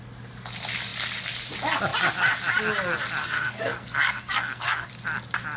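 A bucket of ice water dumped over a man's head about half a second in: a sudden splash of water and ice, followed by his repeated gasping cries at the cold.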